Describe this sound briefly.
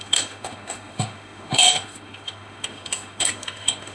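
Irregular clicks, taps and clinks of hard parts being handled: a porcelain lamp holder, the metal head of a desk lamp and a screwdriver.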